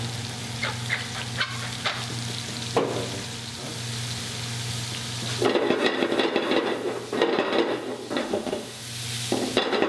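Mushrooms and garlic sizzling as they sauté and brown in a stainless steel stockpot. About five and a half seconds in, the pot is shaken and tossed, and the sizzle turns louder and choppier as the mushrooms slide about.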